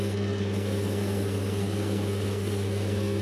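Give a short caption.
Metal lathe running steadily with a strong hum while 80-grit sandpaper is held against Grenadilla wood glued onto a spinning titanium ring core, sanding away the bulk of the wood.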